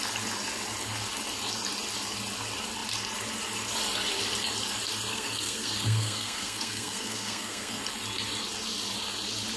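Urad dal pakodas deep-frying in hot oil in a kadai: a steady sizzle of bubbling oil.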